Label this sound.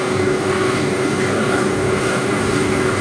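machine hum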